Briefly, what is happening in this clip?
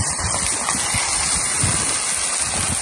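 Goose meat, onion, corn and eggs sizzling steadily in a frying pan on high heat as it is stirred with a spoon.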